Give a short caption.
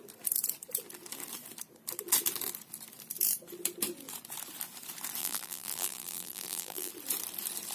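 Clear plastic courier bag crinkling and crackling as hands handle and start to tear open a small boxed parcel, in irregular sharp crackles with a few louder ones. Low pitched sounds recur several times underneath.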